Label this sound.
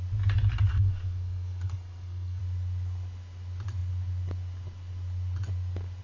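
keyboard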